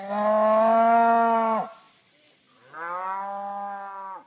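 Cow mooing twice: a long, louder moo that ends about one and a half seconds in, then a shorter moo a second later.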